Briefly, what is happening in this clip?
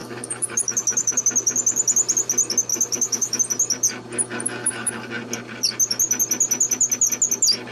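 Drill press running.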